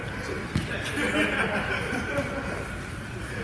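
Players' voices calling out during a futsal game, with a sharp thud of the ball being kicked about half a second in and a lighter one near the end.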